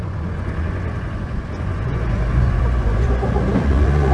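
Safari vehicle's engine running steadily and growing louder. A steady higher-pitched tone joins about three seconds in.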